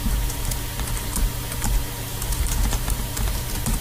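Typing on a computer keyboard: a run of irregular key clicks as a search term is typed, over a low steady hum.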